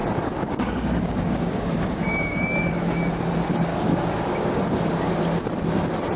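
A car driving at low speed, heard from inside: steady engine and road noise with wind rumbling on the microphone. A low hum runs through the middle, and a brief high whistle sounds about two seconds in.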